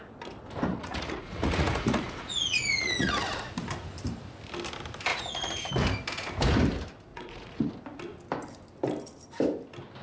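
A door creaking on its hinges in long, falling squeaks, among scattered knocks and thumps that sound like footsteps and handling in a small room.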